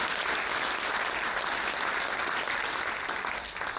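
Audience applauding, many hands clapping at once, thinning out and fading near the end.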